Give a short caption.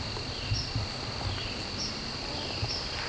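Insect chorus: a steady high trill.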